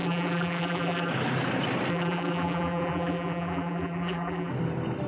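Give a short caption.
Toyota Hilux pickup with an expedition cabin driving slowly past on a gravel track.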